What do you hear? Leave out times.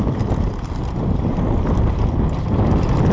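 Mountain bike descending a dry dirt trail at speed.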